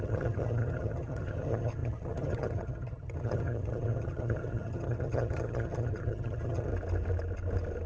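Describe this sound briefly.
A mountain bike on a fast descent over a gravel and rock trail: a steady loud rumble of wind buffeting the microphone and tyres rolling on loose stones, with small rattles and knocks from the rough ground.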